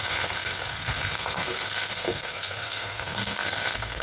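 Slices of brinjal (eggplant) sizzling and crackling as they fry in hot mustard oil in a steel kadai. About three and a half seconds in there is a short surge of louder sizzling as more slices go into the oil.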